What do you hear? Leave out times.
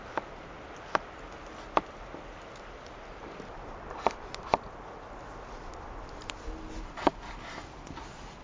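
Chef's knife chopping raw potatoes on a wooden cutting board: sharp single knocks of the blade on the board, about nine of them at uneven intervals, over a steady outdoor hiss.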